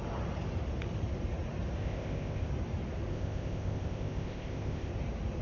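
Steady low rumble of background noise in a large sports hall, with one faint click about half a second in.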